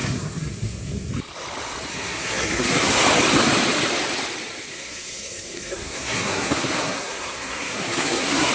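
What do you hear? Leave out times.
Small sea waves breaking and washing up onto a sandy beach.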